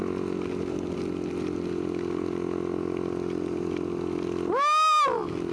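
Honda 400EX ATV's single-cylinder four-stroke engine running steadily at cruising speed, with wind and rain noise on top. About four and a half seconds in, a brief loud tone rises and falls over half a second.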